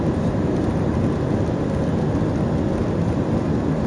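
Steady low roar of jet engines and rushing air, heard inside the cabin of an Airbus A320-family airliner climbing after takeoff.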